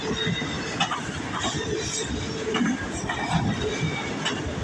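CN freight train rolling past, the steady rumble of its cars broken by irregular sharp clacks from the wheels on the track.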